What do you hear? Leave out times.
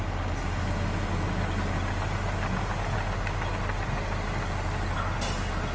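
Dump truck's diesel engine running steadily while its hydraulic hoist raises the loaded bed to tip out the dirt.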